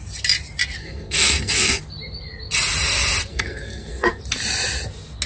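Aerosol can of penetrating spray hissing in several short bursts onto a seized rear brake caliper, the longest about two and a half seconds in, to let it soak and free off. A single sharp metal click in between.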